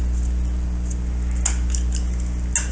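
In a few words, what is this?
handling noise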